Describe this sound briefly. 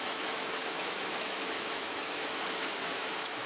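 Drill-bit production machinery running steadily: an even grinding hiss with a steady hum under it, continuing unbroken throughout.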